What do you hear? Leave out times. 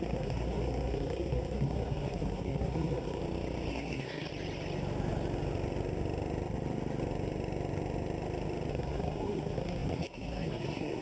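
Go-kart engine running hard, its pitch rising and falling as the kart speeds up on the straights and slows for the corners.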